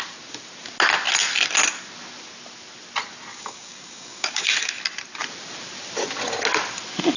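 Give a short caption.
Metal spinnerbait blades and wire arms clinking and rattling against a clear plastic tackle tray as the lures are set into its compartments, in four short bursts of clinks.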